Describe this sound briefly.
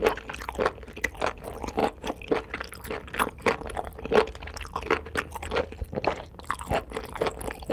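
Close-miked chewing of enoki mushrooms in a sticky spicy black bean sauce.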